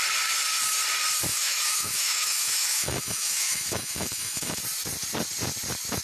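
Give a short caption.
Steam jetting from a stovetop pressure cooker's central vent with a loud, steady hiss.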